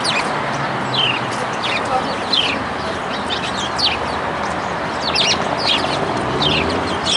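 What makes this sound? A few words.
sparrow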